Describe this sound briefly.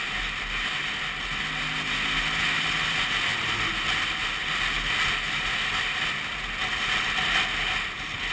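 Vespa PX200 scooter's two-stroke single-cylinder engine running on the move, under a steady rush of wind on the microphone. The engine's pitched note comes and goes in a few stretches as the throttle changes.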